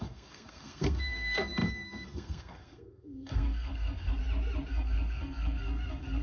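Diesel skid steer engine cranking over for about two and a half seconds in deep cold without catching, with an even pulsing as it turns; it doesn't sound very promising. A short beep sounds before the cranking.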